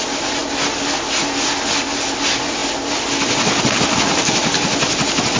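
A towel rubbing a wet cat's fur dry, a soft rustling that grows louder about halfway through, over a steady low hum.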